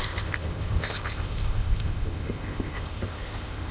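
Low wind rumble on the microphone, with a few faint splashes and clicks as a small catfish is reeled in and lifted out of the water.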